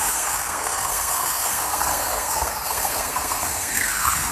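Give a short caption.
Water rushing down a dam spillway in a steady, loud rush.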